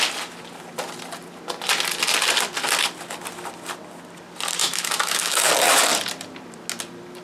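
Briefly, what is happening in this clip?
Plastic and card packaging of an iron-on rhinestone transfer crinkling and rustling in bursts as the transfer sheet is handled and slid out.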